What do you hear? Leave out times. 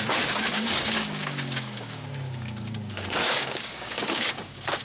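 Rally car engine running hard inside the cabin, its pitch stepping up and down through gear changes.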